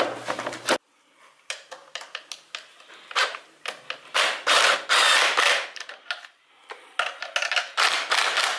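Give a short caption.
Cordless impact driver hammering in on the bolts of a starter motor in two longer rattling bursts, with metal tool clicks between them.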